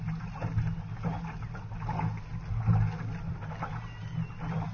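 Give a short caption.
Outrigger canoe moving under paddle: water rushing past the hull, with repeated splashes of paddle blades entering the water.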